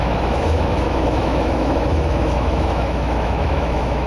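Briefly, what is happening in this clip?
Toei Oedo Line linear-motor subway train running through the tunnel, heard from inside the car: a steady, loud rumble and rush of wheels on rail and air.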